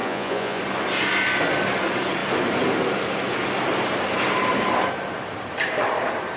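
Sawmill lumber conveyors running: a steady machinery hum and rumble, with a few knocks of boards moving along.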